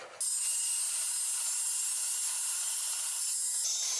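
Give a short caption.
A wooden handle blank being cut on a band saw.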